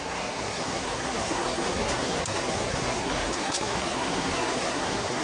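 River water rushing steadily, with a few faint short clicks around the middle.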